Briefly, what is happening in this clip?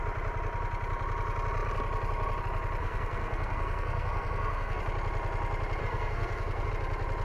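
Harley-Davidson Pan America's V-twin engine running as the motorcycle rolls at low speed, heard from the rider's seat.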